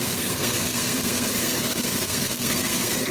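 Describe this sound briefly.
Spaghetti and spinach sizzling in a hot nonstick frying pan while being tossed and stirred with metal tongs.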